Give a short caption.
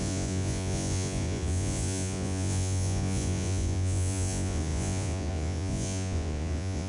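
Train running past close by: a steady low rumble with irregular sharp high clacks and squeals from the wheels on the rails.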